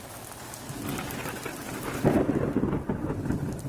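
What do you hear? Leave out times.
Steady rain falling.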